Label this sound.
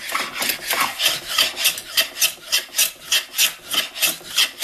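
hand plane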